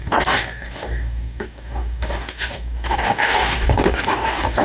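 Pages of a photobook album being turned by hand: a short paper swish about half a second in, soft rustling, then a longer stretch of paper rustle in the second half with a soft low thump about four seconds in.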